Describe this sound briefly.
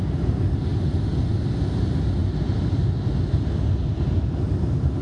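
Cabin noise inside an Avro RJ85 airliner on approach: a steady low rumble from its Lycoming LF507 turbofans and the airflow, with a faint high whine.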